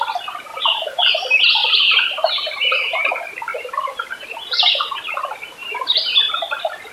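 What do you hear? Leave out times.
Several birds singing and calling together.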